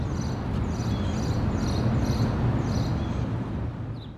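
Outdoor ambience: a steady low rumble with short high chirps repeating about twice a second, fading out near the end.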